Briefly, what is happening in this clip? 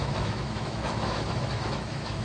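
A utility vehicle's engine hums low while driving.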